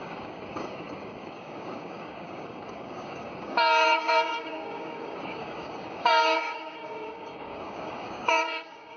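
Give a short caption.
WDM3D diesel-electric locomotive sounding its air horn on approach.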